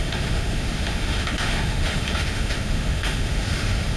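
A few faint, scattered clicks of a small screwdriver turning a screw into a mini PC's sheet-metal RFI shield, over low room noise.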